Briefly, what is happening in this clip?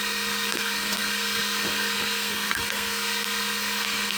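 Steady low electrical hum under scattered light clicks and taps of plastic bottles and a wooden stirring stick against a plastic mixing cup as two-part epoxy is poured and mixed.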